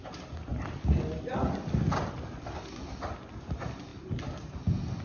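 Hoofbeats of a horse cantering on soft dirt arena footing, coming as irregular low thuds, the loudest about a second in.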